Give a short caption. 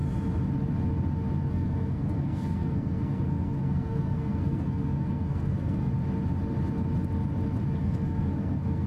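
Cabin noise inside a taxiing Airbus A350-900: a steady low rumble with two steady whining tones running through it, and a few faint ticks.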